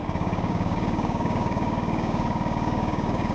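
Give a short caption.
Go-kart's small engine running steadily under throttle, heard from on board the kart, with its pitch rising and falling a little as it is driven round the track.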